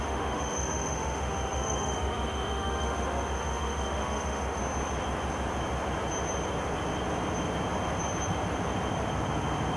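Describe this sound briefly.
Large diesel generator sets running in a power-plant engine hall: a loud, steady, dense drone with a fine rapid pulse underneath and a thin steady high whine on top.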